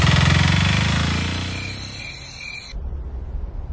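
A vehicle engine running with a steady pulsing beat, fading out over the first two seconds or so. About three seconds in it cuts abruptly to a quiet room hum.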